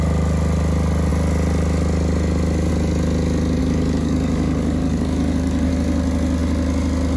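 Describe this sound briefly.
2015 Mosa GE6000SX/GS 6 kVA portable diesel generator running steadily.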